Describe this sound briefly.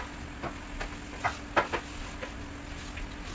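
Kitchen handling at metal baking trays.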